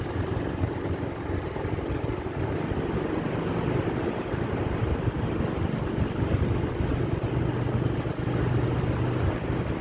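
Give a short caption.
A two-wheeler's engine running steadily while riding through a road tunnel.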